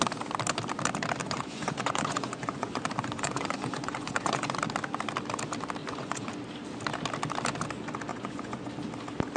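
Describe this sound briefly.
Fast typing on a computer keyboard.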